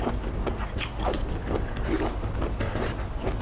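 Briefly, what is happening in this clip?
Close-miked eating sounds from two people slurping instant noodles in spicy broth and chewing.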